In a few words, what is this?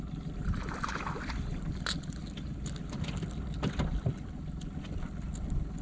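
handling noise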